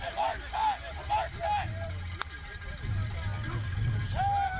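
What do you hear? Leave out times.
Indistinct shouts and calls from players and spectators around a football field, many short overlapping voices with no clear words, over a steady low rumble.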